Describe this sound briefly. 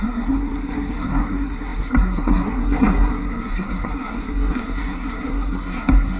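Wind rumble on the microphone and running noise of a Škoda 21Tr trolleybus heard from its roof, with occasional sharp clicks.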